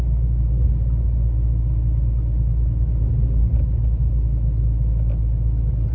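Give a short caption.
Steady low engine drone and road rumble heard from inside a truck's cab at highway cruising speed.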